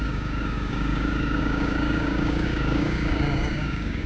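Honda CRF250's single-cylinder four-stroke engine pulling the trail bike along a muddy lane at steady revs, easing off near the end.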